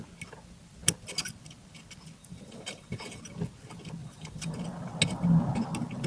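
Metal pick scraping and clicking inside a phone's charging port as packed lint is dug out: faint scattered ticks, one sharper click about half a second in, and a soft scratchy rustle near the end as a wad of lint is pulled free.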